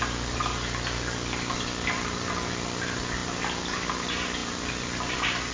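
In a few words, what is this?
dripping water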